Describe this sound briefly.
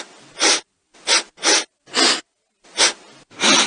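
A person sniffing sharply through the nose, about a dozen quick sniffs, many in pairs, with short silent gaps between them.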